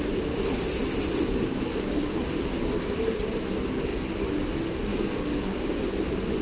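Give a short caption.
Steady rush of running water from an indoor rock spring and the creek flowing from it.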